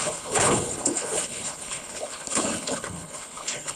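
Yorkshire pigs grunting and snuffling: a few short grunts, the loudest about half a second in.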